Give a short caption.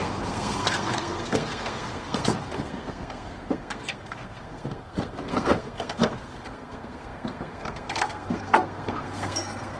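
Hand tools clinking on metal and a socket ratchet clicking as the intake manifold bolts are run down.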